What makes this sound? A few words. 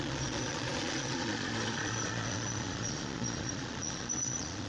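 engine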